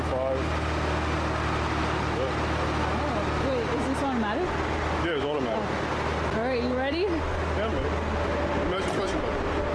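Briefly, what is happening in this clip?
Infiniti G37's modified 3.7-litre V6 (headers, downpipes, aftermarket exhaust) idling steadily, with people talking over it.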